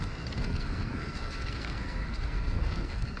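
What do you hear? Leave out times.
Nitro Sky 125cc pit bike's single-cylinder four-stroke engine running at a steady riding speed, heavily buffeted by wind on the helmet camera's microphone.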